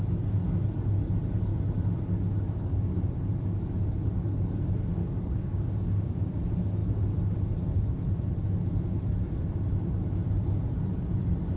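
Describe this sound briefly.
Steady drone of a car cruising on a highway, heard from inside the cabin: engine and tyre road noise, with a deep hum.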